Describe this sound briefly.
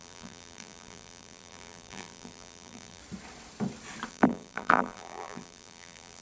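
Small metal hardware and a hex screwdriver handled on a wooden workbench: scattered light clicks and clinks as screws are driven into the aluminium end plates of a C-beam rail and parts are picked up and set down.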